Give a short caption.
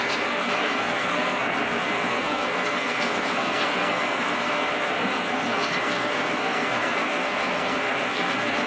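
Choshi Electric Railway set 2001 electric train standing still at the platform, its onboard equipment giving a steady hum and hiss, with a few faint clicks.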